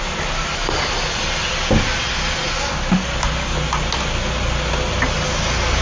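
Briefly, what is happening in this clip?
A few sharp clicks and knocks as a refrigerator's power cord and plug are handled and plugged in, the first one the loudest.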